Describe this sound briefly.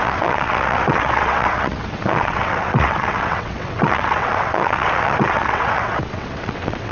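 Sporadic gunfire: about a dozen single shots at irregular intervals, each a sharp crack, over a steady noisy background.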